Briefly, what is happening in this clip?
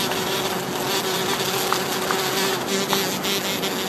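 A black bumblebee's wings buzzing as it flies among bottlebrush flowers, a faint steady hum.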